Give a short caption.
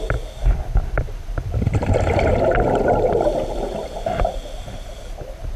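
A diver breathing underwater.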